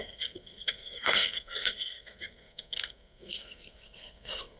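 Paper crinkling and crackling between the fingers as a small origami fold is pushed in and creased: scattered soft rustles and crisp crackles, with two sharper ones a little over a second in and just before two seconds.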